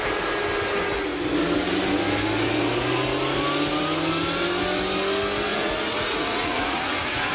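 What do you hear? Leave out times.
Honda CBR650R's inline-four engine revving hard on a roller dyno, its pitch climbing steadily through the rev range during a power run.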